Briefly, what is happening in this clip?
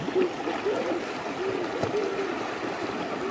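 Shallow rocky stream running over stones.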